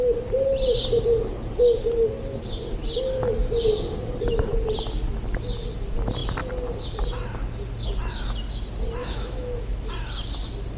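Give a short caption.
Dawn chorus: small songbirds calling in short high chirps throughout.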